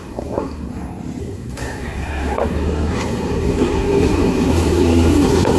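A rooster crowing in the background, with two sharp snaps about two and five seconds in. A low engine hum grows louder through the second half.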